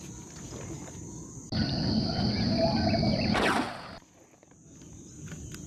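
Insects trilling steadily. About three seconds in, a homemade airgun spear gun fires with a single sharp crack, and the sound then drops abruptly to near quiet for a moment.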